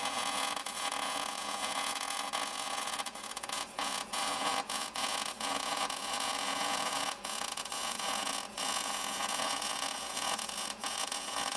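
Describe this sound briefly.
Electric arc welder crackling steadily as the spider gears of an open rear differential are welded solid.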